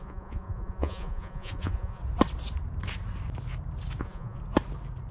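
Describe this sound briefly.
Tennis balls struck by racquets in a groundstroke rally.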